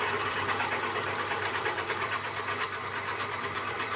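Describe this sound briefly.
Metal lathe running a boring bar between centres through a workpiece clamped to the saddle: a steady motor and gear hum under the hiss and chatter of the cut.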